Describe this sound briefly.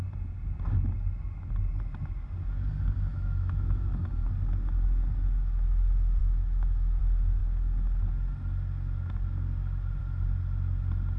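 Low rumble of tyres rolling over a rough, potholed dirt road, with wind buffeting, heard from a bumper-mounted camera on a very quiet vehicle.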